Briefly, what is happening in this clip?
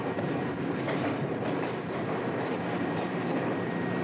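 Electric local train of the Ryutetsu Nagareyama Line running along the track, a steady running hum with occasional clacks as the wheels pass over rail joints.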